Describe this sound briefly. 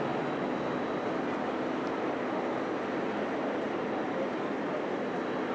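Propeller engines of a formation of piston aerobatic planes flying over, a loud, steady drone.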